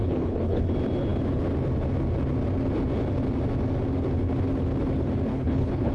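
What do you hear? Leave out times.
Single-engine propeller aircraft's engine and propeller droning steadily and loud, heard from inside the cockpit in flight.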